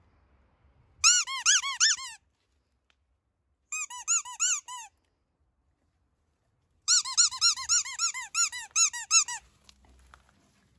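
Rubber squeaky toy buffalo squeezed in three runs of quick squeaks, each squeak a short rise and fall in pitch. The last run is the longest, about a dozen squeaks.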